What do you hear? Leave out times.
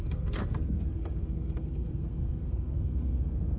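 Steady low rumble of a moving car's engine and tyres on the road.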